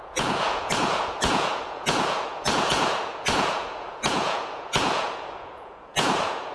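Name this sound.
pistol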